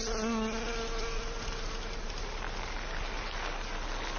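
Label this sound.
insects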